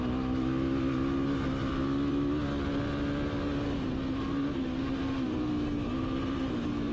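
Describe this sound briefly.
Race quad's engine running hard through a desert race lap, revs rising and falling with the throttle.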